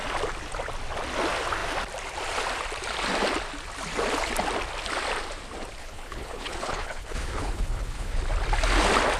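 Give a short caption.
Small sea waves washing in on a sandy shore: several swells of surf noise.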